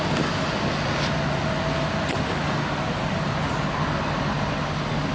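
Steady outdoor background rumble with a low hum, with a single sharp click about two seconds in.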